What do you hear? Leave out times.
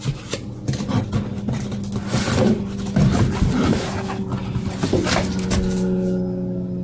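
Cardboard shipping box being opened by hand.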